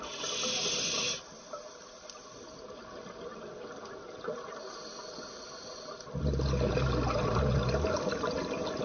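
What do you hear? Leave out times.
Scuba regulator breathing underwater, two breaths.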